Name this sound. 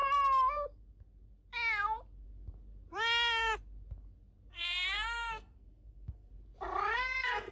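cat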